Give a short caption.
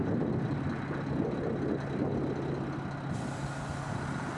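Mack E7 12.0-litre straight-six diesel engine of a 2000 Mack RD688S dump truck running steadily.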